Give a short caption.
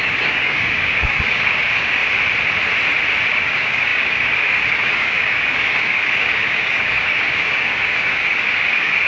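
Rain falling steadily during a thunderstorm, an even hiss with no break.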